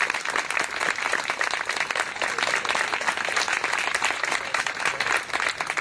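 Crowd applauding: a dense, steady wash of many people clapping.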